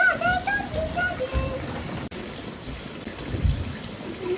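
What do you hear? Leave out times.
A steady, high-pitched chorus of insects, crickets or similar, droning without a break.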